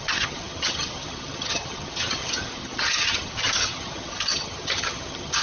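Light, irregular clicks and taps of long wooden cooking chopsticks picking up crisp deep-fried chicken pieces from a wire draining rack and setting them on a plate, a dozen or so faint knocks spread out, a few in quick clusters.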